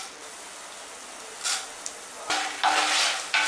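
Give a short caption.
Wooden spatula scraping and stirring dried red chillies and coriander seeds frying in a little oil in an unglazed clay pot, with a light sizzle.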